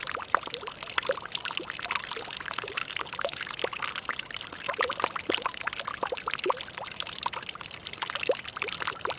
rain on roof and trees - water butt during rain
stafsäter recordings.
recorded july, 2008.
sweden